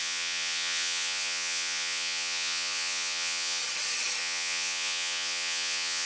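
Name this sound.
steam locomotive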